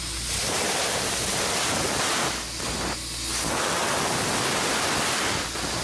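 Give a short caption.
CNC laser cutting machine cutting holes in sheet steel: a loud, steady hiss of the gas jet and cut.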